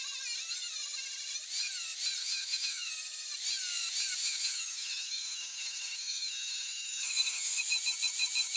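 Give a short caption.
A hand file rasping on the steel blade in fast, even strokes.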